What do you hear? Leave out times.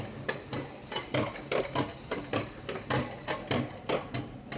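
Alpine coaster sled running on its twin steel rails while being hauled up the incline.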